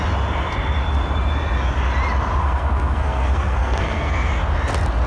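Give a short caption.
A flock of birds calling.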